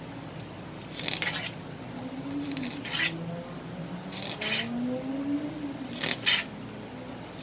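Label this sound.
book pages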